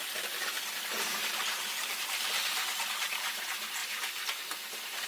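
Kitchen faucet running a steady stream into a sink full of soapy water, with the splash and slosh of hands swishing in the suds.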